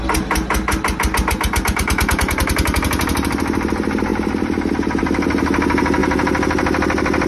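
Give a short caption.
A 10 kVA diesel generator set's engine is electric-started from its push button.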